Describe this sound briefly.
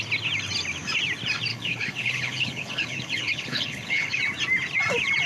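A brood of francolin chicks peeping continuously, a dense chatter of short high cheeps. Now and then a longer call slides down in pitch.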